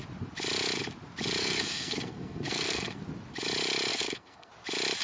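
Traxxas Nitro 4-Tec 3.3's TRX 3.3 nitro engine being cranked over for starting in repeated rasping strokes, about one a second, without firing.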